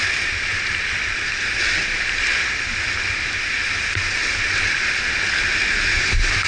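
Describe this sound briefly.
Steady rush of high-water whitewater around a kayak running a creek rapid, with a few sharp knocks and splashes scattered through.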